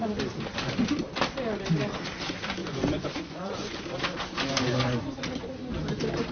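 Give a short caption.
Indistinct voices murmuring in a small room, with papers being handled and rustled on a table.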